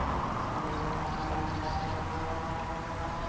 Via Rhôna sous le pont du Lit du Roi. Quelques bruissements des eaux du Rhône et les hirondelles en chasse.
France métropolitaine, France, July 2021